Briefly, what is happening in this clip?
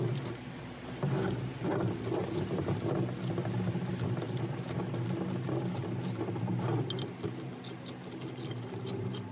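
Socket ratchet clicking and metal tools clinking as the rocker box bolts on a Harley-Davidson shovelhead cylinder head are run down and tightened, in irregular runs of small clicks with a few sharper knocks, over a steady low hum.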